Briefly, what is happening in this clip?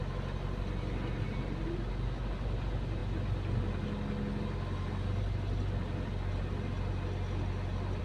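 Caterpillar excavator's diesel engine running with a steady low drone, heard from inside the cab as the machine digs.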